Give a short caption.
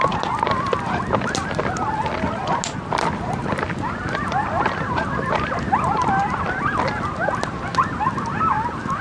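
A pack of coyotes howling and yipping pretty close by, many wavering, sliding calls overlapping into a racket. Scattered sharp clicks run through it.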